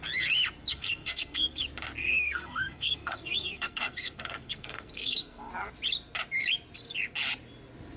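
Javan myna singing in full: a rapid, varied string of whistles that glide up and down, mixed with harsh clicks and squawks. Near the end there is a short lull, then a brief low rumble.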